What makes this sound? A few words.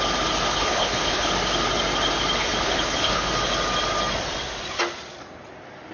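truck engine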